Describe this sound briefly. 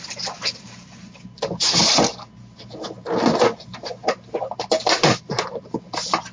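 Hands unwrapping and opening a trading card box.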